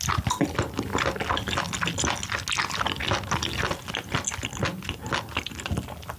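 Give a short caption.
Close-miked chewing of raw spoon worm: a quick, steady run of crisp, wet crunches and clicks.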